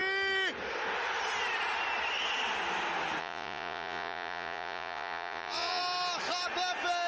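Football stadium crowd cheering a goal, a loud steady roar of about five seconds. It opens with a commentator's short, drawn-out shout, and his commentary resumes over the crowd near the end.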